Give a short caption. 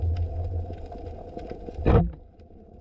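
Underwater sound picked up by a diver's camera: a steady low hum with scattered sharp clicks and knocks.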